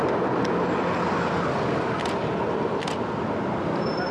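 Steady road-traffic noise, with a few short sharp clicks and a brief thin high whistle near the end.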